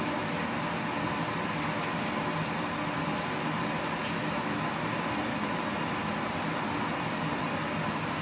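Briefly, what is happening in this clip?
Steady mechanical hum of a fan or running kitchen appliance, with a low drone.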